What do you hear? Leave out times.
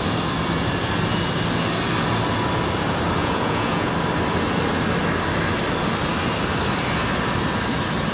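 Steady, distant aircraft noise with no rhythm or sudden events.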